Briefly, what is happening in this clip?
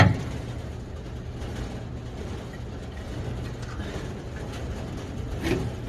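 Shovel working in a worm bed's compost.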